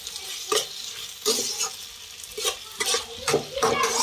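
Metal spatula scraping and knocking against a frying pan while stirring sautéed onions and capsicum in sauce, in irregular strokes about once or twice a second, over a steady sizzle of the frying vegetables.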